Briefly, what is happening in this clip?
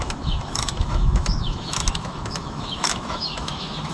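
Oil filter housing cap on a 2014 Chevrolet Equinox's Ecotec engine being screwed down and tightened by hand, with irregular mechanical clicks and creaks from the threads and the tool.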